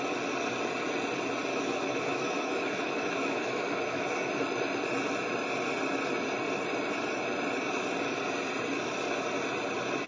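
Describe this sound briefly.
Steady whirring hiss with a faint hum, like a small fan running, unchanging throughout.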